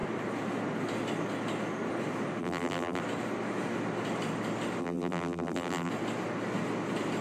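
New York City Subway train running on the rails: a steady rumble of steel wheels with a low hum and light, irregular clicks over the rail joints.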